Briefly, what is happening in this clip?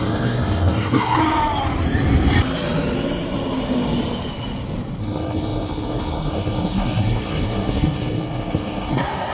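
Electric 1/8-scale RC cars driving hard on loose dirt, their brushless motors and drivetrains whining and rising in pitch as they accelerate.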